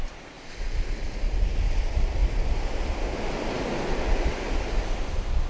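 Wind gusting on the microphone, a heavy fluttering rumble, over the steady wash of surf breaking on the beach.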